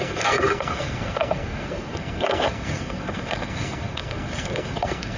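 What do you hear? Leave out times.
Scattered light clicks and taps of a thin wooden stick being handled and set against two iron nails on a concrete slab, with fingers rustling over the stick.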